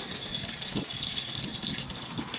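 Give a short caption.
Irregular rustling and crackling of leaves and branches, with many small snaps and clicks.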